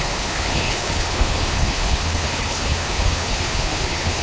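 Steady rain with gusty wind, the wind rumbling low on the microphone.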